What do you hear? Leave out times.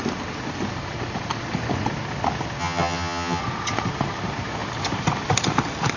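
Hoofbeats of a buckskin gelding being ridden at a lope on a dirt arena, a continuous run of short dull knocks.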